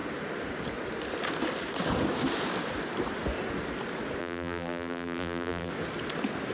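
Steady rush of river water, with a splash about two seconds in as a dog jumps in and swims out.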